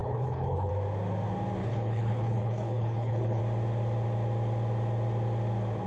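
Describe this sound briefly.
Washing machine driven by a Tesla electric motor through a frequency converter, running loudly with a strong low hum whose pitch steps up and down a few times.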